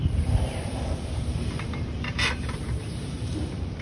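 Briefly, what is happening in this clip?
Metal clinks and knocks from the steel tubes of a swing-chair frame being handled and fitted together.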